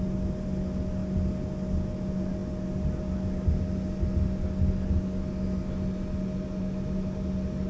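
Embraer ERJ-135's rear-mounted Rolls-Royce AE 3007 turbofans running at taxi power, heard from inside the cabin: a steady hum with a constant whine over a low rumble.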